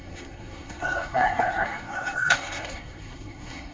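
A single drawn-out bird call, about a second and a half long, starting about a second in and ending in a sharp knock.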